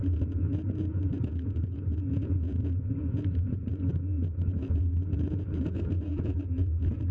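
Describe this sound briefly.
Fat-tire bike riding over packed snow: a steady low rumble with constant crunching and rattling from the tyres and frame, and a wavering hum that comes and goes.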